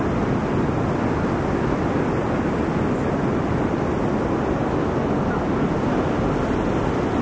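Heavy storm surf breaking and washing up the beach: a steady, even rush of breaking waves and whitewater with no distinct crashes standing out.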